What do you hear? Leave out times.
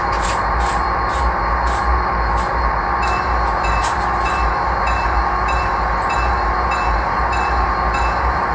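Model Amtrak diesel locomotives' Tsunami 2 sound decoders playing diesel engine sound through their small speakers.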